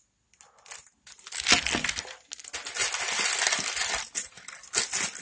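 Plastic wrapper of an opened Indomie instant-noodle packet crinkling and crackling as fingers rummage inside it. It starts about one and a half seconds in with a short crackle, then a longer stretch of crinkling.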